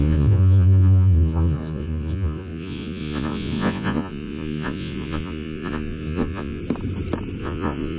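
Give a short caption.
Scuba diver breathing through a regulator underwater.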